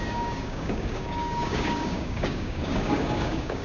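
Railway train rolling past with a steady rumble and clatter; a high steady tone sounds twice, briefly, in the first two seconds.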